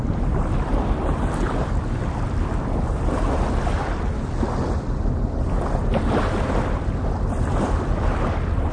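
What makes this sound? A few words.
waves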